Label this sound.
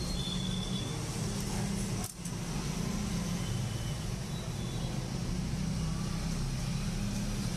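traffic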